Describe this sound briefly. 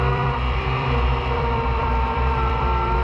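Yamaha YXZ1000R's three-cylinder engine running hard, heard from inside the cockpit.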